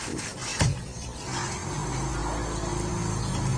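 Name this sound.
scraping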